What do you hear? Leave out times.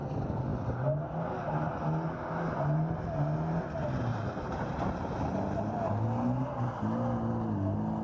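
Rally-prepared Moskvich 412's four-cylinder engine revving hard, its pitch climbing and falling again and again as it shifts through the gears, in several passes cut together.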